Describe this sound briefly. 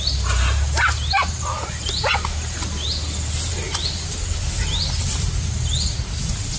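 Animal calls.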